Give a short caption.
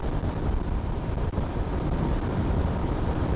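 Steady wind rush on the microphone mixed with a motor scooter's engine held at about 110 km/h top speed, with a faint constant whine over the low rumble.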